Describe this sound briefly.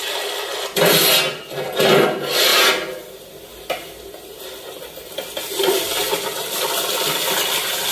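Soaked rice being handled in a large aluminium pot: water pours off the rice, and the wet grains slide and rasp against the metal as the pot is tipped.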